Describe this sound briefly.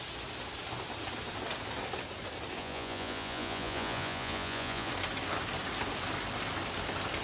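Automatic motorbike wash machine: a low machine hum.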